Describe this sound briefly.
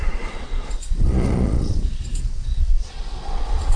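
A few sharp clicks from a computer mouse and keyboard, with soft breathing into the microphone between them.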